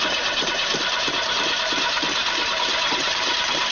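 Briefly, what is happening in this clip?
Ford Pinto's starter cranking the cold engine after the car has sat for over a year.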